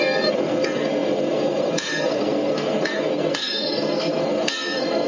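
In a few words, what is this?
hammer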